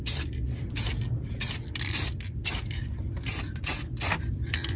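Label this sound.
spray can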